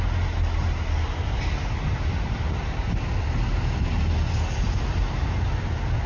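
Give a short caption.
A narrowboat's diesel engine running steadily as the boat moves slowly along, a low, even rumble.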